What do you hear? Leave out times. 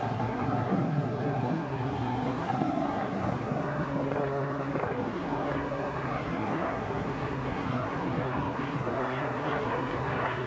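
Twin-engine Embraer regional jet rolling out after landing.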